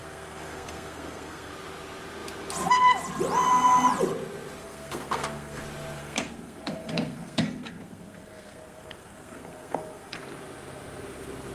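Small CNC lathe running its turning program: a steady motor hum, a loud whining rapid move of the slides about two and a half seconds in, then the tool taking a light skim cut off the bar with scattered clicks and ticks. The spindle pitch shifts near the end as constant-surface-speed control changes its speed.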